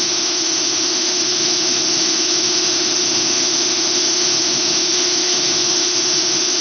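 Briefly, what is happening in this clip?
Compressed air hissing steadily from a gravity-feed automotive spray gun as clear coat is sprayed over a car hood, with a steady hum underneath from the paint booth's fans.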